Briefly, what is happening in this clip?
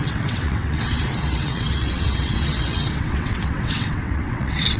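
Aerosol spray paint can hissing as paint goes onto the wall.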